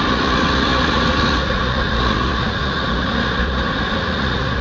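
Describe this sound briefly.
Polaris Sportsman ATV engine running under way.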